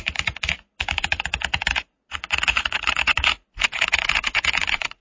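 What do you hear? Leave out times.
Feker IK75 V3 gasket-mount mechanical keyboard, stock with its aluminium plate and lubed, filmed switches under OM-profile keycaps, being typed on fast. Keystrokes come in rapid runs separated by short breaks.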